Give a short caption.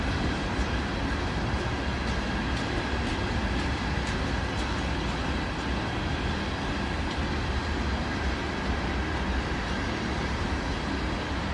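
Norfolk Southern freight train's covered hopper cars rolling past: a steady rumble of steel wheels on rail.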